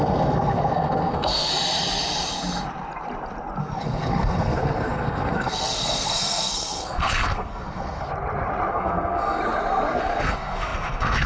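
A scuba diver breathing underwater through a regulator: a low rumbling hiss of inhalation, with three bursts of exhaled bubbles rushing past, about four to five seconds apart. Two sharp knocks come in the second half.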